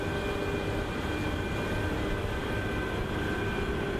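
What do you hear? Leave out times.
Claas Lexion 8900 combine harvester running under load while harvesting barley.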